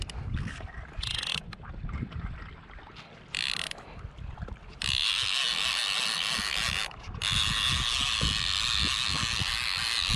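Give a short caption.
Conventional fishing reel giving out line in spurts, its drag or clicker buzzing each time line leaves the spool. The spurts grow longer.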